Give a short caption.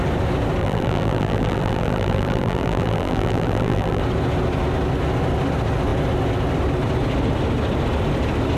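Massey Ferguson 86 combine harvester running steadily while cutting and threshing triticale: engine and threshing machinery heard from the operator's seat.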